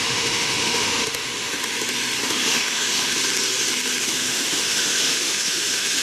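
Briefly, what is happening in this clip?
N-gauge model electric trains of the Keihan 1000 and 7200 series running on canted model track: a steady mechanical running hiss with small clicks from the wheels on the rails.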